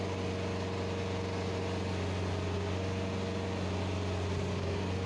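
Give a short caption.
Engine running steadily at raised revs to power a container side loader's hydraulics.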